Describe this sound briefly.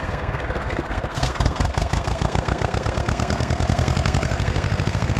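Ursus C-335 tractor's diesel engine running.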